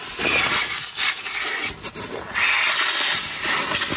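Vacuum cleaner running, its nozzle dragged over cloth car-seat upholstery and sucking up crumbs; the hissing rush surges and drops several times as the nozzle moves and presses on the fabric.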